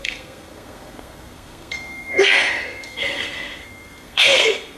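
A woman's two short excited vocal outbursts, laughing cries, about two and a half and four and a half seconds in.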